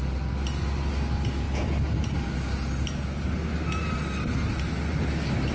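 Trackside outdoor ambience: a steady low rumble, with faint short high chirps now and then.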